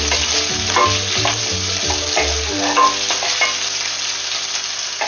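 Sausage pieces and shallot sizzling in butter in a high-sided pot, stirred with a wooden spoon that scrapes and knocks against the pan now and then.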